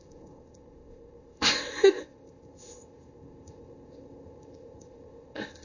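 A woman's short breathy vocal outburst about one and a half seconds in, an emotional exhale with a brief catch of voice, and a second short vocal sound near the end.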